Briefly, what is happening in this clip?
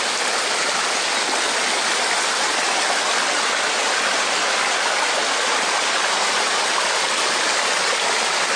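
Río Ebrón's water rushing steadily.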